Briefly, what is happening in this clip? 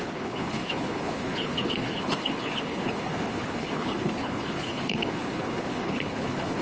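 Eurasian tree sparrows chirping faintly in short, scattered high chirps, with a few sharp clicks.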